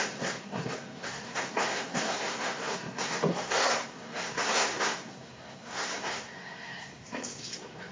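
Graphite pencil scratching across paper in short, irregular strokes as a line drawing is sketched, with a few louder strokes scattered through.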